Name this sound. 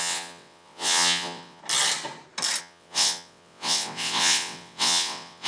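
hammer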